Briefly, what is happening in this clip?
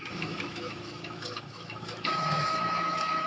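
Epson L805 inkjet printer printing the back side of a sheet, its mechanism running with a soft uneven whir.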